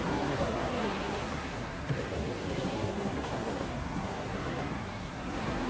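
Sea surf breaking over boulders and washing up a dark volcanic sand beach: a continuous rush of waves.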